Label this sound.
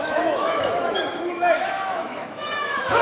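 buzzer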